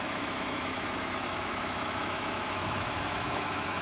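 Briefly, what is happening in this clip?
A car engine idling steadily, a low even hum with no revving.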